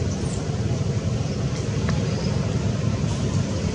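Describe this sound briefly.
Steady low rumbling background noise outdoors, with a few faint, short high chirps scattered through it.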